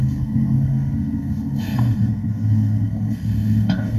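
A steady low hum and rumble, with a faint click about halfway through.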